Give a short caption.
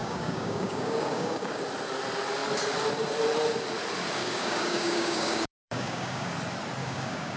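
City street traffic noise: engines of passing cars and a steady road hum.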